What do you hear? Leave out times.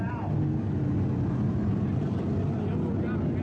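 Dirt-track race car engines running at low, steady revs under a yellow caution, with grandstand crowd chatter over them.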